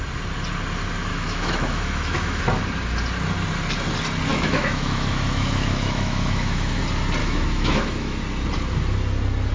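Honda sedan's engine running at idle, a steady low hum, with a few light knocks over it.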